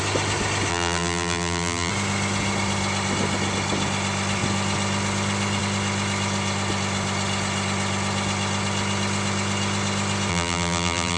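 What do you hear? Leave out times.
Crown school bus engine idling steadily, a low even hum with no change in speed.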